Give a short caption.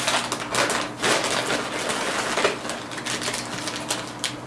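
Clear plastic zip-lock bag crinkling and rustling as it is opened and handled, with small plastic-bagged parts rummaged through inside, giving many short crackles and clicks.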